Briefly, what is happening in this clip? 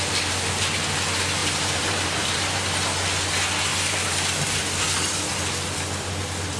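Heavy demolition excavators' diesel engines running steadily under a constant noisy clatter of demolition work.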